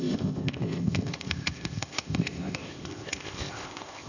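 A quick, irregular run of sharp clicks, about five or six a second, over a low rumble and voices. The clicks stop a little past three seconds in.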